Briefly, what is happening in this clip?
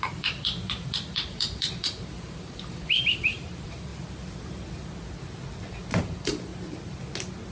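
A small bird chirping off and on in short bursts of two to four quick rising notes.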